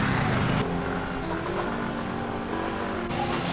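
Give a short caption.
Busy street traffic noise.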